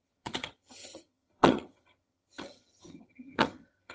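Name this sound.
knocking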